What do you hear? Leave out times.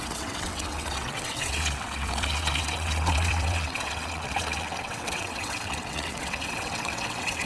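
Water running steadily from an open tap, with a low rumble underneath.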